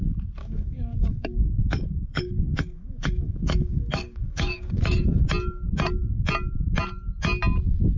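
Metal struck over and over in a steady rhythm, two to three sharp clangs a second, each with a short ringing tone.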